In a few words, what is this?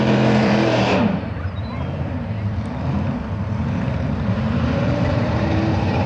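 race car engine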